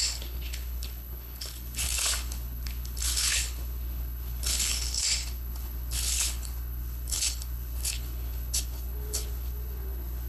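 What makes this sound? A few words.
scissors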